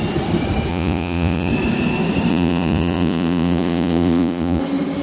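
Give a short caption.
London Underground Jubilee line train pulling away from a station, heard from inside the carriage.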